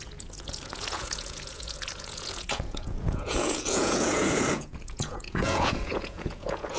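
Loud wet slurping of saucy instant noodles: softer wet eating sounds at first, then two long slurps, one about three and a half seconds in lasting about a second and another about seven seconds in.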